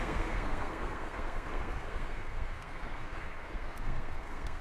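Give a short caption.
Steady low wind rumble on the microphone of a moving bicycle, with traffic going by: about five vehicles pass, each swelling and fading away.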